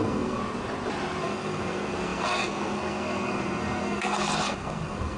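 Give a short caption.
Ceramic coffee cups and a stainless steel jug knocking and clinking on a kitchen counter, three sharp knocks in all, over a faint steady hum. The knocks come as coffee and frothed milk are poured.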